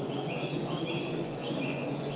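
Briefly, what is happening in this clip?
Birdsong over a steady exhibition-hall hubbub: a couple of short falling whistles.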